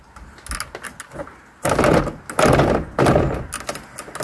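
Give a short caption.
Light plastic clicks and knocks from a hand handling a roof vent fan's housing and mesh screen.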